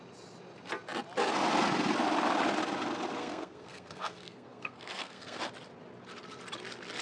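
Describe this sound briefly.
Vegetable prep in steel kitchen pans.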